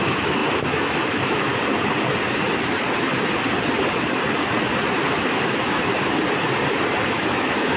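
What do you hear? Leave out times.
Shallow rocky stream running over stones in small rapids: a steady, even rush of water.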